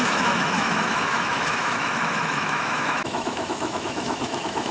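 Miniature railway locomotive running: a steady hiss, then, after a cut about three seconds in, a fast regular beat.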